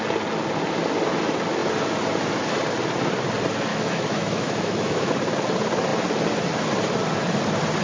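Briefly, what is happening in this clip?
Marine One helicopter approaching to land, its rotor and engine noise growing steadily louder as it comes in and descends.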